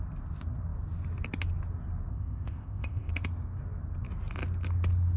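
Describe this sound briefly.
Knife cutting and scraping through a sheepshead being cleaned: irregular sharp crunching snips and scrapes over a low steady hum.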